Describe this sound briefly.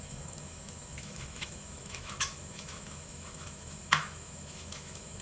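Kitchen knife slicing raw pork on a wooden cutting board: faint soft cutting and scraping, with a few sharp taps of the blade on the board.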